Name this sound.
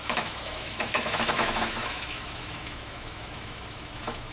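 frying food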